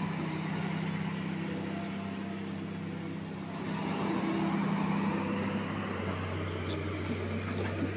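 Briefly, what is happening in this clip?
Hitachi Zaxis 350H excavator's diesel engine running steadily, its note shifting a few times as the machine works.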